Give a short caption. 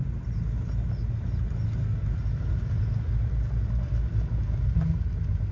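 Small crawler bulldozer's diesel engine running steadily as it pushes dirt, a deep continuous rumble.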